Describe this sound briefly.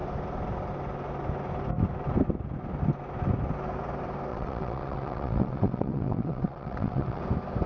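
An engine running steadily with a constant low hum, broken by scattered knocks and thumps.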